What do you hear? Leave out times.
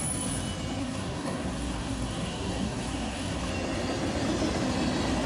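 Freight train cars rolling past at speed: a steady, loud rumble and clatter of steel wheels on the rails.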